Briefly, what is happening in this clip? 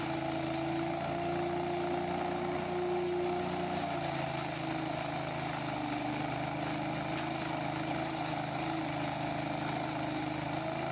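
Billy Goat DL1801VE truck-mounted leaf vacuum, driven by an 18 hp engine, running steadily at full speed while its hose sucks up dry leaves: a loud, even engine-and-fan drone over a rushing of air and leaves. Its pitch dips slightly now and then as the hose takes in more leaves.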